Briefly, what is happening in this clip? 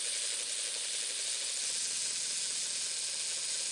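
Small twin-cylinder double-acting oscillating model steam engine running fast on compressed air, a steady hissing chuff and mechanical rattle.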